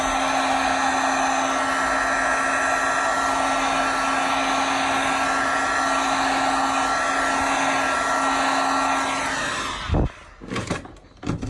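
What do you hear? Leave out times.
Heat gun blowing steadily with a steady whine in it, heating the cracked screen to soften its adhesive.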